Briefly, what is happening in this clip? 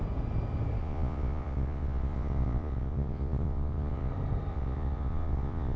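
Riding on a motorcycle.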